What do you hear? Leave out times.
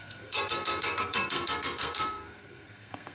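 Metal spoon stirring and scraping food in a metal wok, with scattered knocks against the pan.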